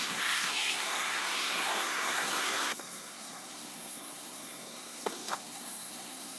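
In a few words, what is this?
tap water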